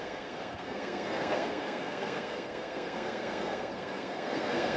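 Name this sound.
freight train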